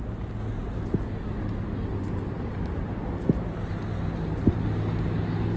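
City street traffic: a steady low rumble of vehicles with an engine hum that grows stronger partway through, and five light knocks a little over a second apart.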